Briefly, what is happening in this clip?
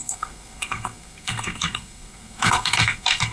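Computer keyboard being typed on: a few scattered clicks.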